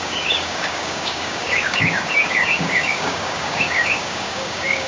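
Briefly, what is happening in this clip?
Many small birds chirping in quick short notes, over a steady outdoor hiss.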